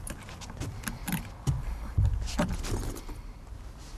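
Small objects handled at close range: a run of light clinks and rattles, with a dull thump at the start and another about two seconds in.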